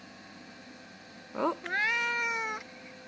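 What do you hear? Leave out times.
Domestic cat meowing: low room tone.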